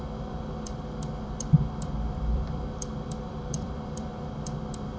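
Light computer mouse clicks at uneven intervals, about a dozen of them, as sculpt brush strokes are made, with one soft low thump just under two seconds in.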